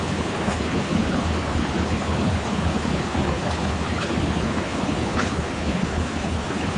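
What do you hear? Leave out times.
Steady rush of a forest stream.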